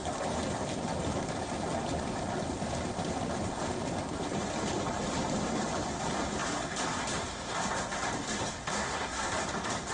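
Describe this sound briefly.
Hailstones and heavy rain falling hard, a dense continuous clatter of impacts.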